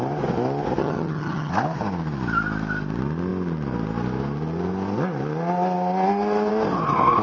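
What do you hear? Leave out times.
BMW S1000RR sport bike's inline-four engine revving up and down in repeated swells as the rider holds a wheelie.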